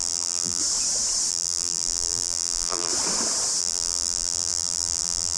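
Cicadas singing in a steady, high-pitched chorus, with the low rush of the river's water underneath.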